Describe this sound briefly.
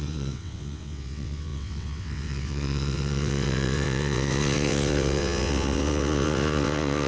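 Royal Enfield Continental GT 650 parallel-twin engine running through aftermarket Red Rooster exhausts, loud as the motorcycle pulls away and rides.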